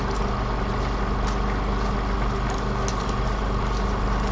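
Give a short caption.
Steady hum and hiss of worn old film-soundtrack noise, with scattered clicks and crackles.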